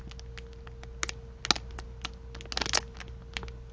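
Clear plastic packaging bag handled in the fingers, giving soft scattered crinkles and crackles, a little louder about halfway through and again near three seconds in, over a faint steady hum.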